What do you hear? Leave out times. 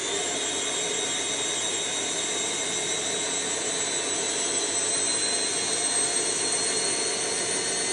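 Beko WM5100S front-loading washing machine with its drum speeding up into a spin.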